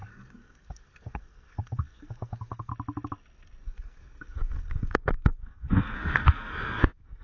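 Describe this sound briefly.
Muffled underwater sound from a GoPro in its waterproof housing: scattered clicks and knocks and a low rumbling wash of moving water.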